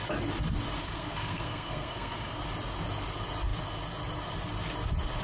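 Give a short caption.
Steady hiss of a small saucepan of strawberries, sugar and water heating toward the boil on a gas stove.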